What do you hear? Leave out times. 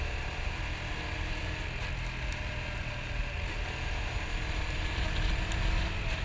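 Dual-sport motorcycle engine running under way, heard from the rider's seat with wind rushing over the microphone.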